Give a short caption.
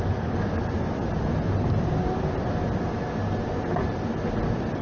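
Steady low engine and road hum inside a car's cabin as it drives slowly.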